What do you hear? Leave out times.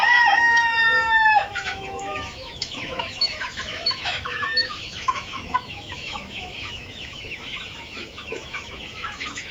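A flock of tiger chickens clucking and chirping, with three long crowing calls from young roosters.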